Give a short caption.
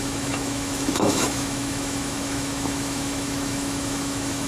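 Light clicks and taps of a small plastic spatula and fingertips on a Kodak Retina camera's metal front door as re-glued leatherette is pressed down.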